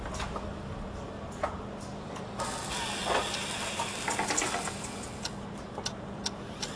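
Diamond-polishing wheel (scaife) running with a steady hum. About two and a half seconds in, a rougher grinding and scraping sets in as the diamond in its holder works against the wheel, with many scattered clicks.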